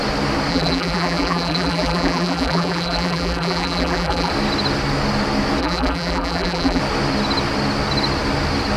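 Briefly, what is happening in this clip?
Steady ambient hum and hiss with a cricket chirping over it.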